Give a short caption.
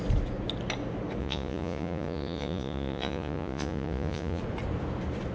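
A 7/8 wrench working the nut on top of a bypass oil filter canister: scattered light metal clicks and taps.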